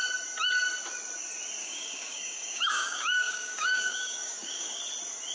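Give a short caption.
Steady high-pitched drone of forest insects.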